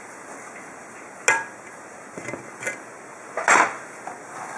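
Sharp metallic clicks from picking a Thomée five-pin oval cylinder lock with a hook pick and tension wrench: one about one and a half seconds in, a few faint ticks after it, and a louder click near the end.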